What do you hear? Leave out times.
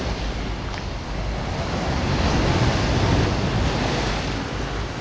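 Rough sea surf breaking and rushing onto the shore, with wind buffeting the microphone as a low rumble.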